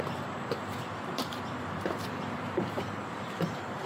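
Footsteps of black 6-inch platform high-heel mules clicking on wet paving, about six uneven steps, over a steady background hiss.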